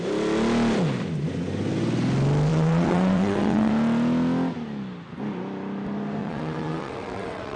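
Holden Torana GTR XU-1's straight-six engine revving hard under acceleration, its pitch climbing, dropping at a gear change and climbing again. After a break about four and a half seconds in, the engine is heard further off, its pitch easing down and then holding steady as the car approaches.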